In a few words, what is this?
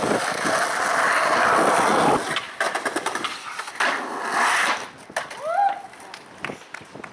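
skateboard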